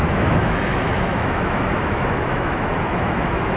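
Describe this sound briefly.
Water rushing and spraying in an enclosed water slide tube as a rider shoots down it, loud and steady throughout.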